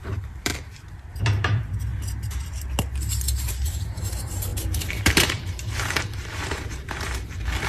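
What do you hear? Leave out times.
Chunks of gym chalk crunching and crumbling as a hand squeezes and rakes through a pile of chalk powder: a dense run of small crackles.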